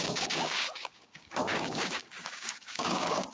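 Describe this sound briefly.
Rustling and scraping handling noise with a few knocks as the camera is moved with its lens covered, the microphone rubbing against something close.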